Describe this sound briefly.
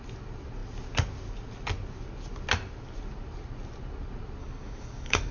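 Trading cards being flipped through and slid against each other by gloved hands, giving a handful of faint, sharp card flicks at irregular intervals over a low steady hum.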